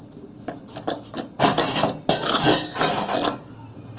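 Steel spoon stirring and scraping through dry multigrain flour in a stainless steel bowl: irregular rough scraping strokes, busiest and loudest in the middle, dying down near the end.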